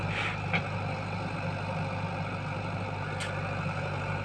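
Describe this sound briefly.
JCB 3DX backhoe loader's diesel engine running steadily as the backhoe arm digs and swings.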